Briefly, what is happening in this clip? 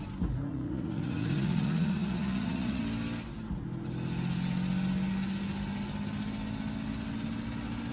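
Subaru WRX's turbocharged flat-four engine heard from inside the cabin, pulling hard through the gears: its pitch climbs, drops at each shift and climbs again, with a high hiss rising and falling under boost.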